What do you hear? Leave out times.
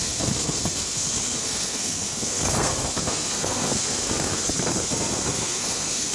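Aircraft turbine engines running on the flight line, with a steady high whine and hiss, while an AH-1W Super Cobra taxis in for ground refuelling.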